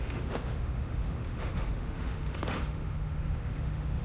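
Footsteps in boots on dry leaf litter and twigs, a few separate steps crunching over a steady low rumble.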